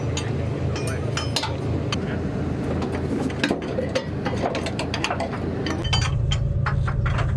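Hand tools clinking and knocking on metal engine parts of a military vehicle, many short irregular clinks over a steady low engine drone. The drone grows heavier about six seconds in.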